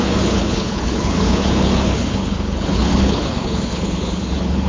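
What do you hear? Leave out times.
Engine of the machine lifting the skid steer's cab running steadily.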